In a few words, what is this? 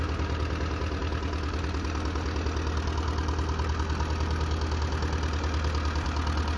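tractor engine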